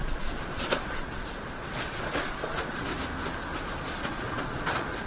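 Scattered light clicks and taps of hands handling kitchen items at a work table, most in the first second and a half and one more near the end, over a low background rumble.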